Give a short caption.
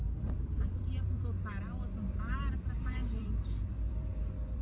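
Car engine and road noise heard from inside the cabin while driving.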